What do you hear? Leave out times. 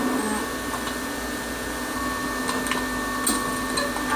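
Steady electrical hum and hiss of an old analog camcorder recording.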